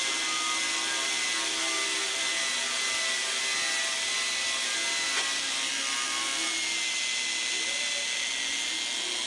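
Electric angle grinder running continuously with a high whine, its polishing disc worked against the cooling fins of a Yamaha 125cc engine. The pitch dips slightly about six seconds in.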